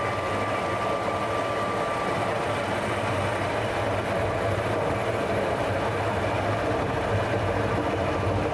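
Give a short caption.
A 1.5 HP Enco knee mill running at speed while a spinning aluminium tube is pressed against a clamped aluminium tube for friction welding. The result is a loud, steady rubbing noise with a few high tones over the motor.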